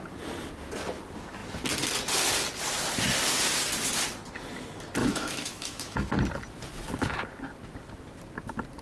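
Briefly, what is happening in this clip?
Kitchen handling sounds: plastic cling film pulled off its roll and stretched over a bowl, with scattered knocks and clunks.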